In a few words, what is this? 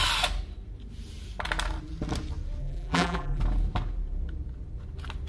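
cordless drill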